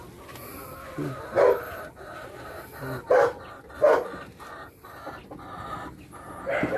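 Laying hens vocalising at the nest boxes: a drawn-out clucking call runs on, broken by three short, louder calls about a second and a half, three and a half and four seconds in.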